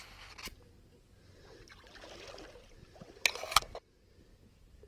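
Legs wading through a shallow stream, the water sloshing and swirling. About three and a half seconds in comes a loud, crackling burst of rustling as bank grass brushes over the camera, and it cuts off suddenly.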